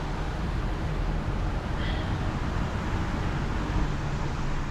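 Heavy recovery truck's diesel engine and road noise heard from inside the cab while towing, a steady low rumble.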